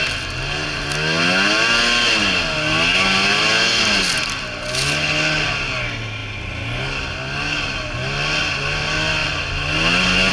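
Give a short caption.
Arctic Cat Z570 snowmobile's two-stroke twin engine running under load in deep powder.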